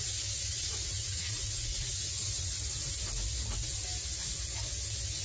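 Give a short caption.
Chopped onions, tomatoes, peanuts and ground spices sizzling in oil in a non-stick frying pan as a wooden spatula stirs them, with a steady hiss and occasional light scrapes and taps of the spatula on the pan.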